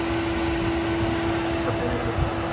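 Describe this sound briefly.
Steady machine hum with one constant mid-pitched tone over a low, uneven rumble.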